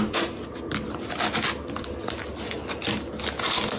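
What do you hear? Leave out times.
Hands squeezing and kneading homemade kinetic sand, made from sand bound with glue and contact-lens solution, in a bowl. It gives scattered crackling and crunching.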